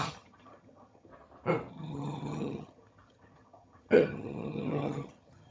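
English bulldog growling three times, each growl rough and about a second long.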